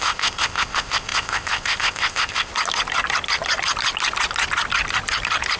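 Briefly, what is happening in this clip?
A fork whisking raw eggs in a carved wooden bowl: rapid, steady scraping strokes of the metal against the wood.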